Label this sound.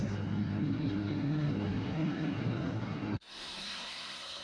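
angle grinder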